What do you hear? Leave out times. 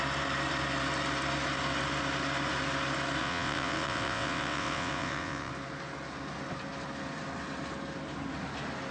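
1950 Ruston Hornsby 35 HP diesel engine running steadily and driving belt-driven grain mill machinery, a low even drone throughout.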